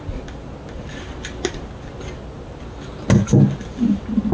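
Small objects handled on a tabletop while trail-camera battery contacts are cleaned: a few faint clicks, then a pair of soft knocks about three seconds in and another near the end.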